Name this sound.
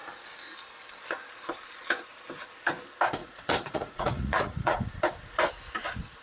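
whisk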